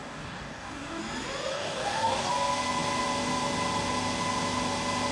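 ACER E-Lathe 1440V spindle drive (a 3 hp motor on a vector frequency drive) speeding up after a programmed change from about 380 to 1500 rpm. Its whine rises in pitch for about two seconds from about a second in, then holds steady once the spindle reaches the set speed.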